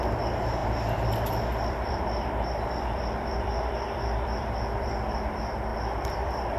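A cricket chirping steadily, about four chirps a second, over a steady low hum.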